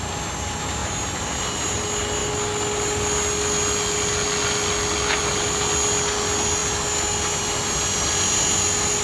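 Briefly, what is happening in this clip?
Thunder Tiger Mini Titan 450 electric RC helicopter in flight: the steady whine of its brushless motor and the noise of its spinning rotor over a constant hiss.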